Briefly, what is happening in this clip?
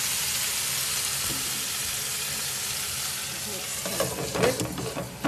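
Chicken pieces with ginger and lemongrass sizzling loudly in a frying pan, stirred with a wooden spatula.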